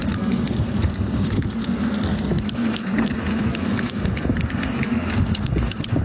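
Mobility scooter driving along at walking pace: a steady motor hum under constant small rattles and clicks.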